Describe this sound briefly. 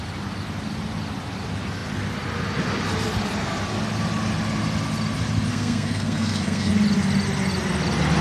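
Road traffic passing, tyre noise and engine hum, with a few vehicles sweeping by in falling pitch.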